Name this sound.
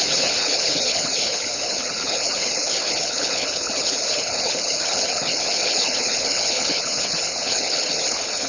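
ambient hiss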